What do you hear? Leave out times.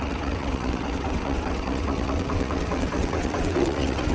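Diesel tractor engines running with a steady knocking beat.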